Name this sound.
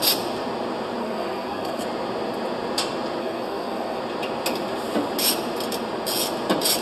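ratchet wrench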